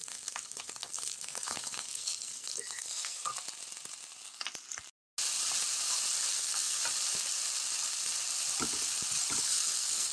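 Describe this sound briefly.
Crackling, sizzling hiss full of small pops.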